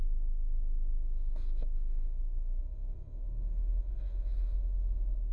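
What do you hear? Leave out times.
Low rumble inside the cabin of a 2022 Mercedes GLE350 4Matic as it drives off at low speed, its turbocharged 2.0-litre four-cylinder running.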